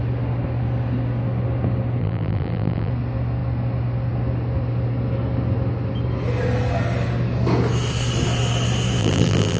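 Haas CNC vertical mill running with a steady hum. About six and a half seconds in, a hissing spray starts and grows louder a second later as the flood coolant comes on.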